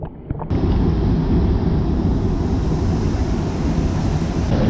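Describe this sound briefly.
Waterfall and churning white water rushing steadily.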